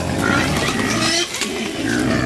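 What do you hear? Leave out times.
Pigs grunting.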